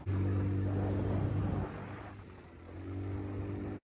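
A small engine revved up and held at a steady high pitch for about a second and a half, dropping back, then rising again near the end. A sharp click comes just before it starts.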